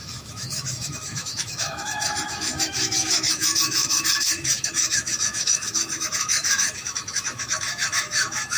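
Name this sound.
glue nozzle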